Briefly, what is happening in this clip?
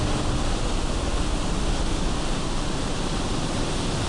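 Sunflower seed cleaning and dehulling machinery running together: a loud, steady rushing noise with a faint low hum underneath.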